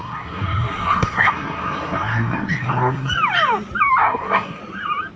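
Toy Pomeranian puppies yipping and whimpering in a quick string of short, high-pitched cries that rise and fall in pitch.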